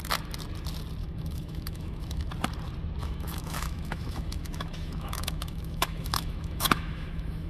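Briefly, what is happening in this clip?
Thin plastic skin-pack film being peeled off a plastic food tray, crackling and ripping in short irregular bursts, with a steady low hum underneath.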